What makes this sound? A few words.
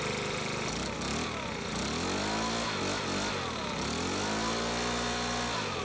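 leaf blower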